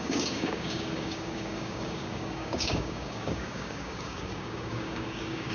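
Stock steel muffler being handled and set down into a car trunk: a few sharp knocks, the loudest about three seconds in, over a steady low hum.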